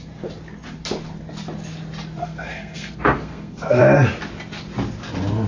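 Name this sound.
dog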